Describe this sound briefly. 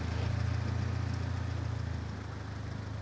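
Honda Civic sedan's 1.8-litre four-cylinder engine running at low revs as the car creeps out of a driveway at an angle, a low steady drone.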